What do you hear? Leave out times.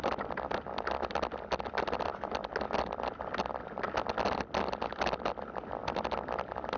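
Continuous dense rattling and rumbling from a ride over cobblestone paving.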